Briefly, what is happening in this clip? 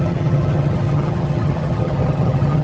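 Volvo B9TL double-decker bus engine, heard from the lower-deck saloon as the bus drives along.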